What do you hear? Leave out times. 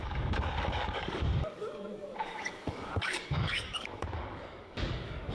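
Barbell and bumper-plate thuds on a lifting platform.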